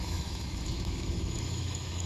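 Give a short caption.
Regner Class A Climax, a live-steam garden-scale geared locomotive, running with a train of log cars: steam hiss and the rolling of wheels on the rails, growing louder as the train nears.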